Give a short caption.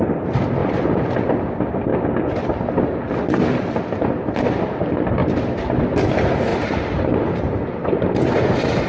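Many fireworks and firecrackers going off at once across a city.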